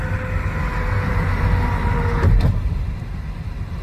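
Road and engine noise heard inside a moving car's cabin, a steady low rumble. A faint steady whine stops with a thump about two and a half seconds in.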